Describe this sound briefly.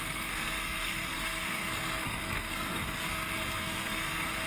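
Suzuki GSX-R 1100 inline-four running hard at high road speed, its steady engine note half buried under wind rush on the microphone.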